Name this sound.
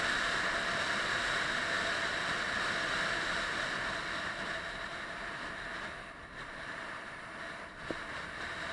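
wind noise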